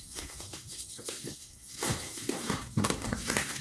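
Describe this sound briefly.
Plastic mailer bag rustling and crinkling in irregular bursts as it is opened and a wrapped item is pulled out of it.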